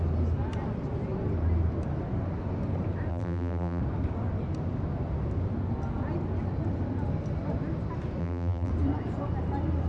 Calçadão de Londrina: Manifestação: intervenção militar - Manifestação: intervenção militar / Manifestation: military intervention
Panorama sonoro: pequeno grupo de manifestantes nas proximidades da Praça Gabriel Martins, com apoio de um carro de som, discursava a favor de intervenção militar no Governo Federal, exaltava as ações do exército brasileiro durante a ditadura militar e a operação Lava Jato da Polícia Federal, distribuía panfletos e abordava pedestres para conversar acerca de seus ideais. Poucas pessoas demonstravam se interessar pela manifestação. Nas proximidades, um vendedor de água mineral anunciava seu produto.
Sound panorama: small group of demonstrators near Gabriel Martins Square, supported by a sound car, spoke in favor of military intervention in the Federal Government, exalted the actions of the Brazilian army during the military dictatorship and Lava Jato Operation of the Federal Police, distributed leaflets and approached pedestrians to talk about their ideals. Few people showed interest in the manifestation. Nearby, a mineral water vendor advertised his product.